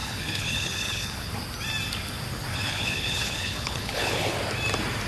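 Short, high animal calls repeating in small groups of two or three notes, over a steady low rumble, with a brief rustling noise about four seconds in.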